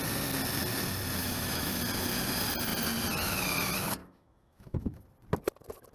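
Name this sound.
drill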